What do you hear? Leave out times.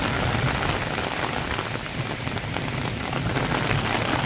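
Rain shower falling steadily on foliage and a wet paved path: an even, continuous patter.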